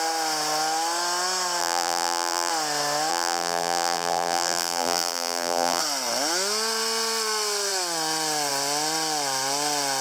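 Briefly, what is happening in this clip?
Chainsaw running under load as it cuts lengthwise slits down into an upright log.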